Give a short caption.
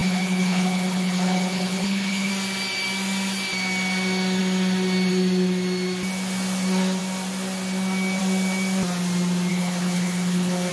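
A random orbital sander runs steadily on the face of an end-grain hardwood cutting board, with a steady motor hum and a slight shift in pitch as it is pushed.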